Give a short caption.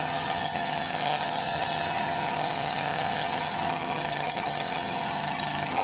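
Backpack brush cutter with a nylon-line head running at high speed while cutting grass.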